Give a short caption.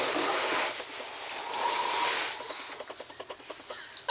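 A blade cutting through packing tape and a sealed cardboard box, with scraping and rustling of cardboard as the box is worked open.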